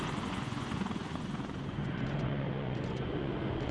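CH-53K King Stallion heavy-lift helicopter running steadily, its seven-blade main rotor and turbine engines making a constant noise over a low steady hum. The sound loses its upper range about halfway through.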